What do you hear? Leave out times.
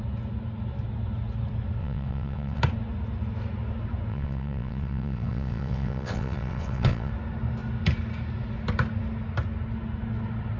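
Basketballs bouncing on asphalt and striking the hoop.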